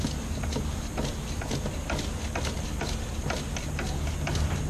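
Light, irregular clicking and ticking, about three a second, as aluminium MIG welding wire is fed by hand off its spool and pushed through the wire feeder's guides and drive rolls.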